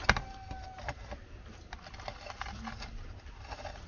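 Light knocks and taps of fried plantain snacks being handled and set into a white dish, the sharpest knock about a third of a second in, over a low steady background hum.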